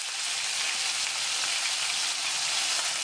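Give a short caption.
Chopped onions and sweet peppers frying in hot oil on medium heat: a steady, even sizzle.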